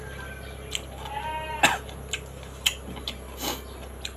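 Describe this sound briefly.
A farm animal bleats.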